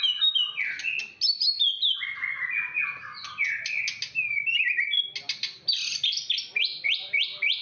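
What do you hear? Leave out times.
White-rumped shama singing.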